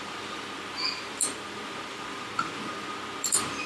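Computer mouse clicking over faint room hiss: a single click about one and a half seconds in, a faint one later, and a quick double click near the end.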